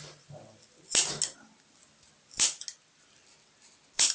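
Small surgical scissors snipping through a puppy's ear along an ear-cropping clamp: three sharp snips about a second and a half apart, the first followed quickly by a smaller click.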